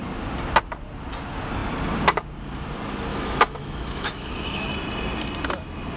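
Café crockery and glasses clinking sharply three times, with a few lighter clinks, over steady street traffic.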